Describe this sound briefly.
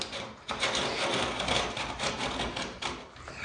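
Aluminium sill plate of a retractable screen door being wiggled back and forth and pushed into the frame: a few light clicks.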